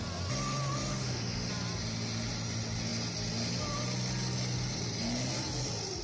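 Racing truck tractor doing a burnout: its diesel engine is held at high revs while the rear tyres spin on the asphalt with a steady hissing squeal. Near the end the revs drop off in a falling glide.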